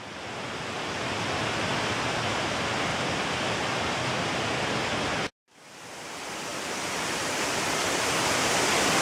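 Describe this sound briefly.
Tall waterfall rushing steadily, a dense, even roar of falling water.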